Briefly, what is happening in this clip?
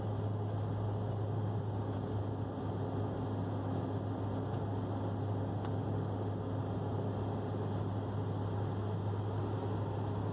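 Steady cabin noise of an airliner climbing after takeoff, heard from a window seat: a constant engine drone with a strong low hum and rushing air.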